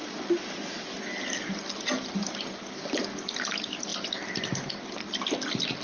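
Water splashing and sloshing as it is added to mutton curry in an aluminium pressure cooker and stirred through with a flat steel spatula, in many small irregular splashes.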